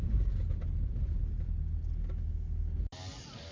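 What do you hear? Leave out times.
Car cabin rumble of the engine and tyres while driving slowly, heard from inside the car.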